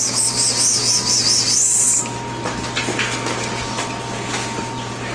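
A person making a rapid whispered "psst-psst-psst" call to the puppies, about five hisses a second, which stops abruptly about two seconds in. Faint small ticks follow.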